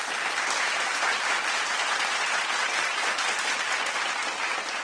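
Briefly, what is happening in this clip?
Audience applauding.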